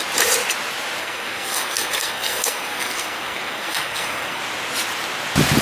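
Cleaver blade scoring the scaly skin of a whole fish on a wooden chopping stump: a scattered series of short, crisp snicks, the loudest about one and a half to two and a half seconds in. A louder rustling comes in near the end.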